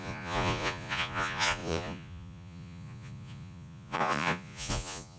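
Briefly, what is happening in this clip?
Close handling noise of small hard objects and packing material.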